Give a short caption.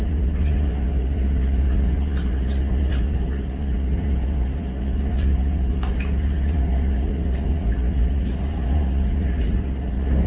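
Steady low rumble, with scattered soft clicks and smacks of eating by hand: fingers mixing rice and curry on a metal plate, and mouth sounds.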